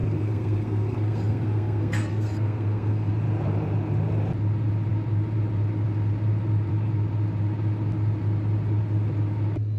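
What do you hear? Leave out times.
Metal lathe running with a threaded steel part spinning.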